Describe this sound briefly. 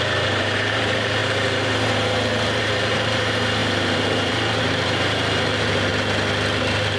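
Corded electric drill running steadily under load, its 5/8-inch bit boring through a metal bracket.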